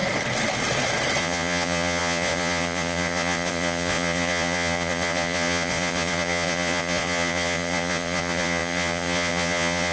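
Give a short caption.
Milling machine end mill cutting a flat spot into an AR-15 lower receiver: a steady high-pitched machining whine with a rattle of metal chips.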